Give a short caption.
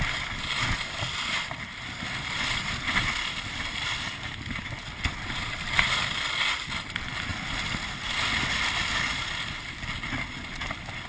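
Wind rumbling on the microphone of a camera worn by a downhill skier, over the hiss and scrape of skis turning on packed snow.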